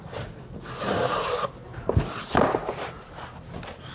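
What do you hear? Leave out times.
Cardboard and plastic packing being handled while a washing-machine tub is unpacked from its carton.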